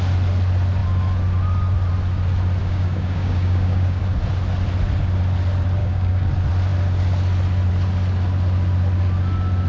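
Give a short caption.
Engine of the Appare sightseeing boat running steadily under way, a constant low hum.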